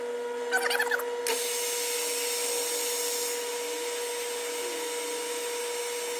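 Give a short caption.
Metal lathe running with a steady whine while it machines a brass bar.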